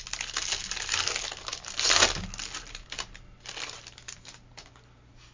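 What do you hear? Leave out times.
A 2024 Bowman Baseball jumbo pack's wrapper being torn open and crinkled by hand.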